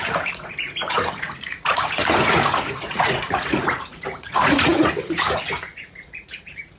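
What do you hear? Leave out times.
Ducklings splashing as they paddle and dash through shallow water in a bathtub.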